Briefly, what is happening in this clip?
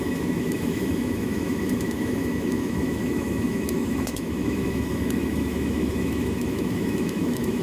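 Burner flames of a shou sugi ban charring machine torching larch boards: a steady, low rushing noise throughout, with a faint steady high whine and scattered sharp ticks.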